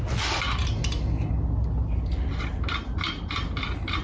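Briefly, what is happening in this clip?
Metal clicks and clinks from a hand valve spring compressor worked over the valve springs of a 6.1 Hemi cylinder head.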